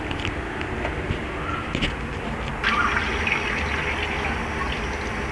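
Water running from a sink tap and splashing as a man scoops it over his head and hair, the splashing growing fuller from about two and a half seconds in. A single sharp knock a little over one and a half seconds in.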